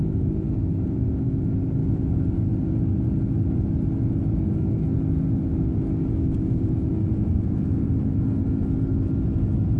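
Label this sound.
jet engine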